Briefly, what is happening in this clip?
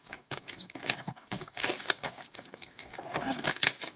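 Plastic shrink wrap being torn off a sealed cardboard box and crumpled by hand.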